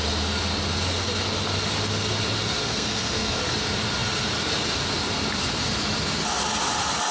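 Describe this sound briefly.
Steady low rumble with hiss.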